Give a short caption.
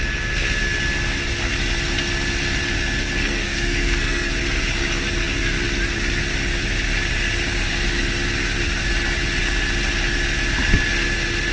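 Helicopter turbine engine and rotor running steadily, heard from inside the cabin while it sits on the snow.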